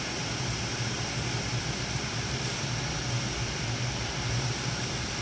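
TIG welding arc running a bead over mill-scaled steel square tubing: a steady crackling hiss over a low buzz. The mill scale is contaminating the weld pool, and the puddle struggles to stay stable.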